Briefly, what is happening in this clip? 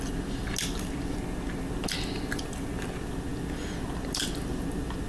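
Eating sounds: scattered short clicks of a metal fork against a plastic bowl, with chewing and mouth noises, over a steady low background hum.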